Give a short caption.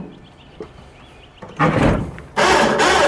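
12 V electric winch on a truck-mounted jib crane running in stop-start bursts.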